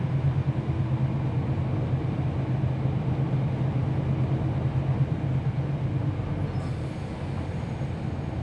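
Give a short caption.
Cummins ISL9 inline-six diesel engine of a NABI 40-SFW transit bus running under way, heard from inside the bus as a steady low drone.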